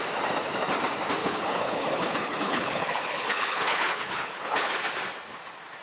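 Amtrak passenger cars rolling past at speed, their wheels clacking rhythmically over the track. The noise drops away sharply about five seconds in as the last car passes and the train recedes.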